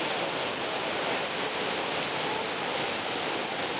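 Waterfall at Niagara Falls: the steady rush of a large volume of falling water, an even, unbroken noise.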